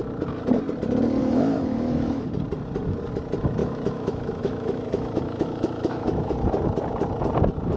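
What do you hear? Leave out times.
KTM 300 XC-W two-stroke dirt bike engine at low revs as the bike slows to a stop.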